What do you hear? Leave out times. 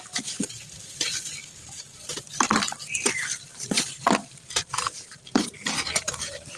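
Dry, hard clay soil lumps being crumbled and crushed by rubber-gloved hands: irregular crackles and sharp clicks of breaking clods and loose grit.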